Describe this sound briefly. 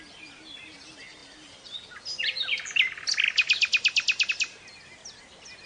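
Songbirds singing.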